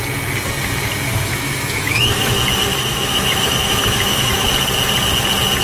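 Electric stand mixer running, its wire whisk beating butter in a steel bowl. About two seconds in, a high whine rises in pitch and then holds steady over the motor's hum.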